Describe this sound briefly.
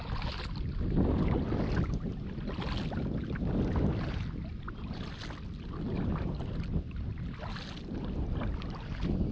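Kayak paddle strokes splashing in the water at an uneven pace over a steady low rumble.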